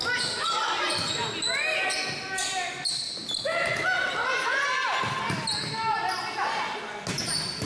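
Volleyball rally on a hardwood gym court: sneakers squeaking in short chirps, sharp smacks of the ball being hit several times, and players calling out.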